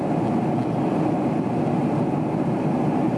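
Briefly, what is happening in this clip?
Boeing 777-300ER cabin noise heard from a window seat during descent: a steady, even rush of airflow and engine noise.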